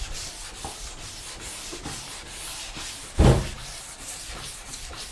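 Sanding block with 320-grit sandpaper rubbed back and forth over the finished wooden top of a Victrola record cabinet, wet-sanding the finish with liquid finish restorer. A short, louder thump about three seconds in.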